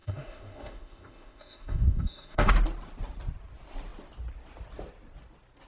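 Handling noises from a heavy bag of cat litter being carried off, with a dull thump about two seconds in and a sharp knock just after it, the loudest sound.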